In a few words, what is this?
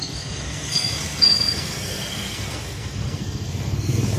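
vehicle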